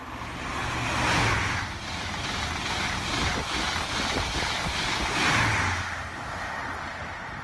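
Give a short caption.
A high-speed passenger train passing at speed on the main line.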